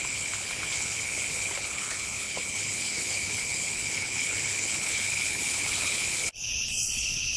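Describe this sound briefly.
Steady high-pitched chorus of night insects, several pitches sounding together without a break.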